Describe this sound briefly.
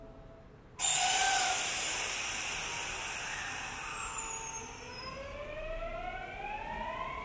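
An electric train pulling away.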